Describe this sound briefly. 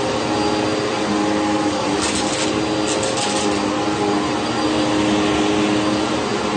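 Hoover upright vacuum cleaner running steadily over a shag rug.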